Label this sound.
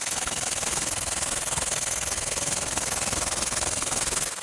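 angle grinder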